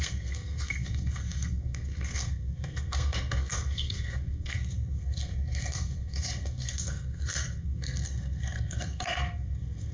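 Slime being squeezed and kneaded by hand, making irregular sticky clicks and pops, with a sharper pop about nine seconds in.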